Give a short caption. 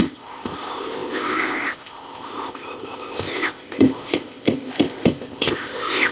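Metal spoon stirring thick oat-and-banana batter in a stainless steel mixing bowl, scraping around the bowl and clinking against its sides.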